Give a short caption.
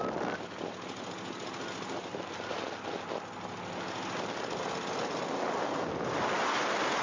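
1971 Ford Mustang Mach 1 Cobra Jet V8 engine running loud as the car is driven.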